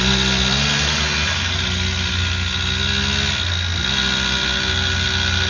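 Arctic Cat Kitty Cat youth snowmobile engine running as it drives through snow, its pitch rising shortly after the start, dipping briefly about three and a half seconds in and climbing again with the throttle.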